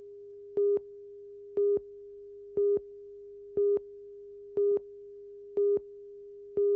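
Broadcast tape countdown leader: a steady test tone with a short, louder beep once a second, about eight beeps, marking the countdown to programme start.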